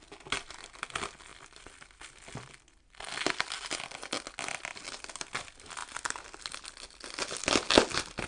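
Taped black plastic wrapping around a cardboard box being cut with scissors, then torn and pulled away: irregular crinkling and tearing of plastic and tape. It gets louder and busier from about three seconds in.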